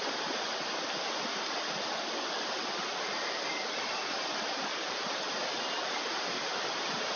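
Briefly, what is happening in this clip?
Steady forest background: an even rushing hiss with a faint high steady hum.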